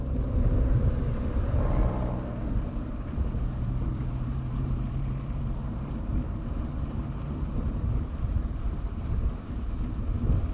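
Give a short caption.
Steady wind rush on the microphone and tyre rumble from a bicycle riding on asphalt.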